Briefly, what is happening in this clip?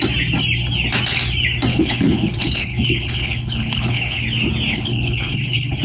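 Baby chicks peeping continuously in quick, high, falling chirps over a steady low hum. A few sharp metal clicks and knocks come from a wrench and ratchet on a suspension bolt.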